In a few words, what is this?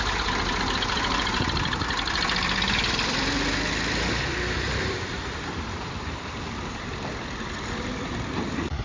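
tractor engine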